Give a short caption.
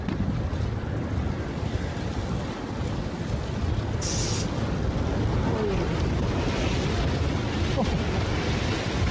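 Steady rushing noise from a burning pole-mounted transformer fire and wind on the microphone.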